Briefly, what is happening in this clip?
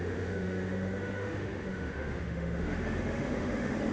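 Caterpillar 785C mining haul truck rigged as a water truck.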